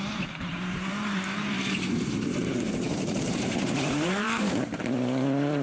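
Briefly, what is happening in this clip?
Mitsubishi Lancer Evolution rally car's turbocharged four-cylinder engine at full throttle, rising in pitch and breaking at each gear change, in several separate passes. Between the passes the engine sinks into a steady rushing noise.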